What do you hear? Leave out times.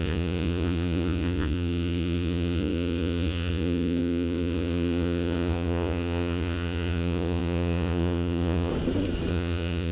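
2016 KTM 200 XC-W's two-stroke single-cylinder engine pulling the bike along a dirt trail. The revs rise and fall with the throttle.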